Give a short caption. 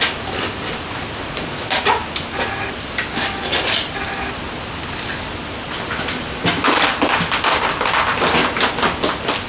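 Metal head gasket being peeled off a BMW M54B30 engine block, giving scattered short scrapes, crinkles and light metallic clicks.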